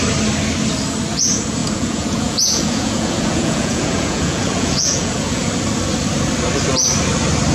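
A small bird chirping four times at uneven gaps, each call short and high, over a steady low background noise.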